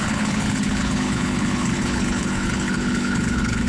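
Yamaha FS1-E's 49cc two-stroke single-cylinder engine idling steadily.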